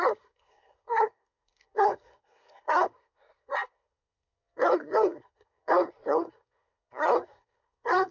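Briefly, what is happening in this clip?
A dog barking repeatedly.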